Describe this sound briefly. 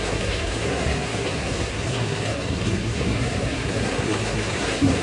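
Heavy rain falling on a tile roof, a steady hiss, with a low rumble that swells and fades underneath at times.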